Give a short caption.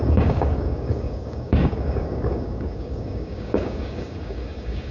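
Aerial firework shells bursting.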